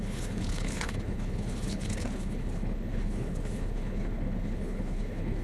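A steady low hum of outdoor background noise, with light scratchy rustles about a half and one and a half seconds in; no thunder is heard.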